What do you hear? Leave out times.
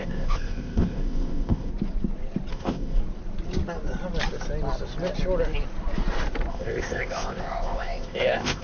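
Wind buffeting the microphone on an open boat, a steady low rumble, with indistinct voices talking over it.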